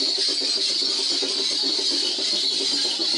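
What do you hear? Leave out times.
Dense, loud din of a crowd at a traditional dance, with many voices mixed with quick, irregular clicks and rattles, heavily distorted by the phone microphone.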